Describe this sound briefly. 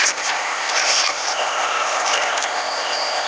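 Sharp metal clicks and knocks, about half a dozen spread out, among rustling from handling, as the metal bar and clamp of a Relaxdays Bike Springer dog attachment are worked on a bicycle frame.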